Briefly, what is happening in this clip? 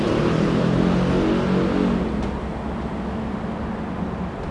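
Steady road traffic from cars and motorcycles below.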